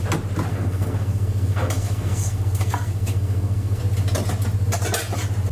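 Kitchen sounds of sauce being spooned and poured from a wok onto a plate: short clinks and scrapes of a ladle and pan, several times. Underneath runs a steady low mechanical hum, the loudest thing throughout.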